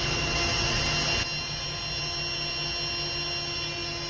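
Small rechargeable electric air pump built into an inflatable chair, running steadily as it blows air into the chair's bottom chamber: an even hum with a high whine over it. It drops slightly in level about one and a half seconds in.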